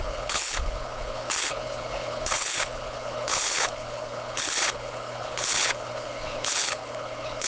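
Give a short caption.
Steel square-tube frame being fabricated: welding crackle.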